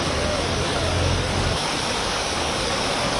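Fast-flowing muddy floodwater rushing, a steady even wash of water noise, with faint voices in the background. A low rumble under it drops out about one and a half seconds in.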